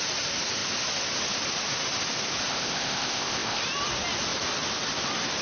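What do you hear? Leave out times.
Waterfall.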